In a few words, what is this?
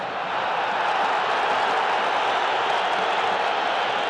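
crowd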